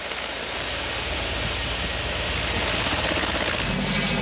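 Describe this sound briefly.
Turbine helicopters flying low past in several clips cut together, loud, with the steady beat of the main rotor blades and turbine whine.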